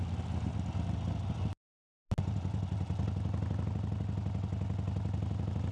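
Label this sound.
motorcycle engine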